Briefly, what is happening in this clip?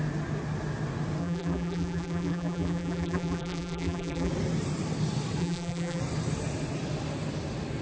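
Steady mechanical drone of a running SZ stranding and sheathing cable production line, with a constant low hum under a spread of machinery noise.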